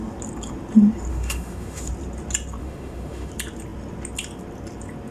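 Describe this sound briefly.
Close-up chewing and wet mouth sounds of someone eating adobo and rice by hand, with scattered small smacks and clicks.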